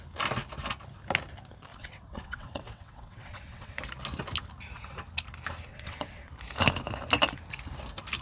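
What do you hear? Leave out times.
Grilled prawn shells being cracked and peeled by hand, with eating sounds. The clicks and crackles come irregularly.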